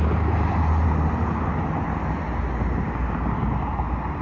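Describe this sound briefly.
Road traffic.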